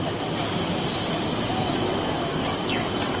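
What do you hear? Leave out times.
A steady, high-pitched chorus of insects, several unbroken tones layered together, with a few brief faint chirps scattered through it.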